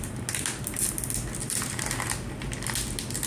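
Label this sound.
card pack wrapper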